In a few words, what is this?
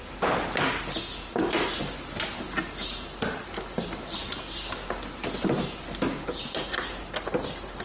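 plastic car parts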